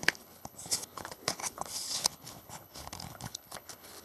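Handling noise close to the microphone: scattered small clicks and crackly rustles as the phone and camera are held and moved, with a brief hiss about halfway through.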